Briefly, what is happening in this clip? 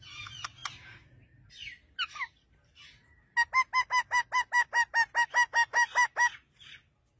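Parakeets calling.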